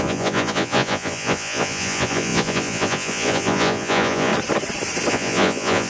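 Longtail boat under way at speed, its engine running loud, mixed with heavy wind buffeting on the microphone.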